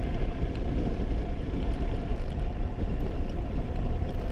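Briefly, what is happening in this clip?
Motorcycle engine running steadily while under way, with wind and road noise on an onboard camera.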